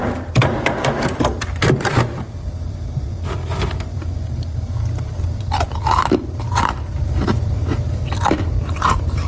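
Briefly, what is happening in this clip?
Freezer frost being handled and scraped.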